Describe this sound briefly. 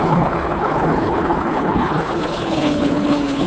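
Riding a scooter: steady wind and road noise on the microphone, with a whine that glides up and down in pitch.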